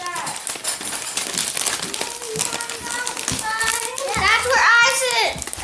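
A young girl singing, held notes that waver, getting loudest about four and a half seconds in, over short clicks and rattles.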